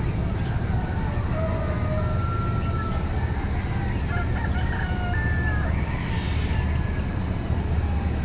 Soundscapes > Urban
250824 052506 PH Dawn chorus and sunrise in Filipino suburb
Dawn chorus and sunrise in a Filipino suburbs. I made this recording at about 5:30AM, from the terrace of a house located at Santa Monica Heights, which is a costal residential area near Calapan city (oriental Mindoro, Philippines). One can hear the atmosphere of this place during sunrise, with some crickets, dawn chorus from local birds, roosters in the distance, dogs barking, cicadas waking up, some human voices and activities, some vehicles passing by, as well as some distant fishermen’s motorboats and traffic. At #29:56, the bell of the nearby church starts ringing. Recorded in August 2025 with a Zoom H6essential (built-in XY microphones). Fade in/out applied in Audacity.